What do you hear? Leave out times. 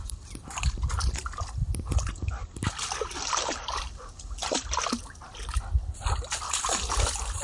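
A Weimaraner wading in shallow lake water, splashing and sloshing as it dips its head and snaps at the surface, with irregular splashes throughout.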